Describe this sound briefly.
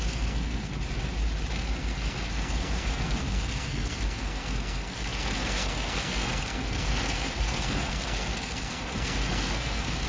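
Heavy rain pelting a car's roof and windshield, heard from inside the moving car over a steady low rumble of the car.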